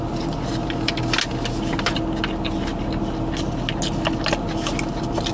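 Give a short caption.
Plastic takeout lid used as a spoon, scooping and scraping rice in a plastic bowl.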